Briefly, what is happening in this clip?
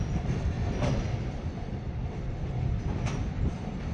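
A freight train's Koki container wagons rolling past: a steady low rumble of wheels on rail.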